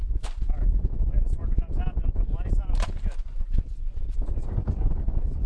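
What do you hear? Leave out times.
Ice being poured and shoveled over freshly caught tuna in a boat's fish box to chill the catch.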